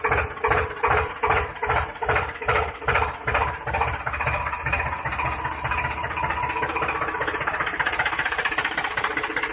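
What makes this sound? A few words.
engine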